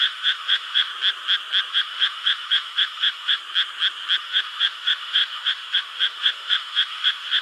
Ōmachi, Kishima District, Saga, Japan - Frogs
Frogs in the rice fields of Saga.
佐賀県, 日本, June 2018